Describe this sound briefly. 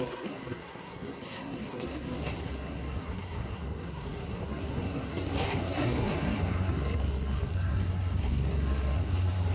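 Train horn sounding a short chord blast.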